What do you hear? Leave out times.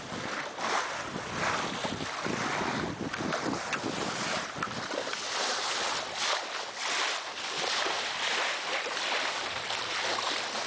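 Wind buffeting the microphone over the rush of water along the hull of a Farr 6000 trailer yacht sailing under spinnaker.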